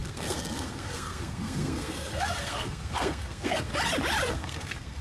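Zipper being pulled in a few quick strokes, the loudest about three seconds in, after a slower, fainter drag.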